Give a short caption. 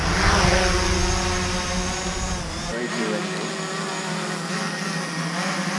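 Small quadcopter drone's propellers whining as it spins up and flies, the motor pitch shifting a little as it is steered.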